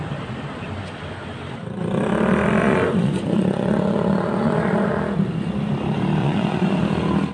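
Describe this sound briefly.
Street traffic noise with vehicle engines running.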